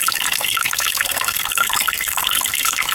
Shut-in Cascade, Belgrade, Missouri, USA - Shut-in Cascade
Recording of a small cascade in a shut-in tributary of the Black River
Missouri, United States of America